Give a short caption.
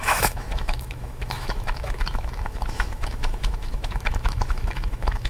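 Close-miked eating: chewing with soft wet mouth clicks, and a few louder sips of broth from a bowl.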